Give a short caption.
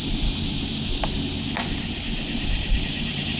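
Steady high-pitched drone of summer insects.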